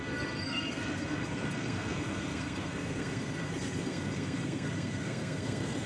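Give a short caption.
Norfolk Southern diesel locomotive leading a freight train of covered hopper cars past at speed: the engine runs and the cars roll over the rails in a steady, loud rumble.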